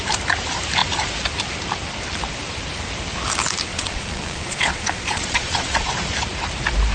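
Giant panda biting and chewing a chunk of pumpkin: many short wet smacking clicks, with a louder crunch about three and a half seconds in. A low rumble joins near the end.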